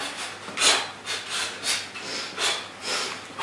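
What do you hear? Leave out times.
Movement sounds of a martial artist working through a form with a pair of kama sickles.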